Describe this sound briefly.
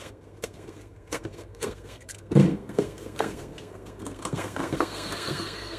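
A cardboard shipping box being opened.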